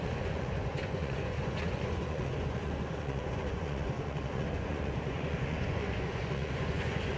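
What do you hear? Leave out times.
Union Pacific freight train passing.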